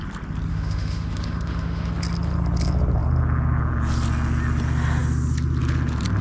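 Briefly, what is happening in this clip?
An engine running with a steady drone.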